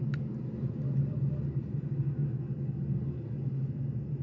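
Steady low hum, like a motor or appliance running, with one light click about a third of a second in.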